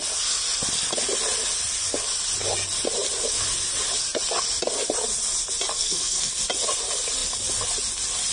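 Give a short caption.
Boiled country-chicken pieces being stirred into onion-tomato spice paste frying in sesame oil in a wide metal pot: a steady sizzle, with a metal spoon scraping and knocking against the pot again and again.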